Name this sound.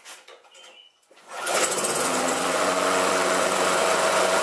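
lawn mower engine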